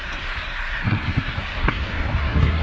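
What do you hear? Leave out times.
Steady outdoor rushing noise with a low rumble underneath and irregular soft low thumps.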